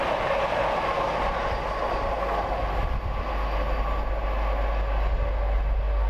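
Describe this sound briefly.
A high-speed LNER Azuma train passing at speed on the near track through the station, making a steady rush of wheel-on-rail and air noise under a low rumble.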